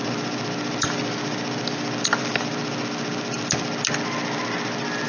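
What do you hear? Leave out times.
Scattered single clicks of a computer mouse and keyboard keys, about ten in all, some in quick pairs, over a faint steady hum.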